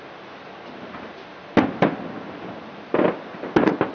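Fireworks going off: a faint hiss at first, then sharp bangs, two close together a little under two seconds in, a short burst about three seconds in and several more bangs near the end.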